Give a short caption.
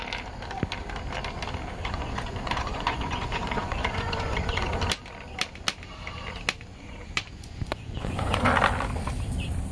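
Glass marbles rolling and clattering down wooden and plastic marble-run tracks. Many quick small clicks and knocks sit over a steady rolling rumble.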